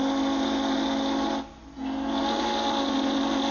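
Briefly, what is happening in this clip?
Norfolk & Western 611 steam locomotive's chime whistle sounding two long blasts.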